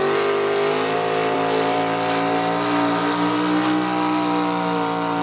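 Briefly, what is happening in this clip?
Econo Rod pulling tractor's engine running hard at high revs under load while dragging a weight-transfer sled down a dirt pull track.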